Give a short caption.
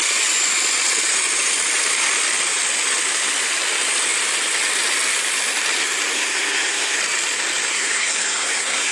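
TrackMaster Gordon motorised toy engine running steadily, its small electric motor whirring while the plastic wheels and a long train of coaches rattle over plastic track.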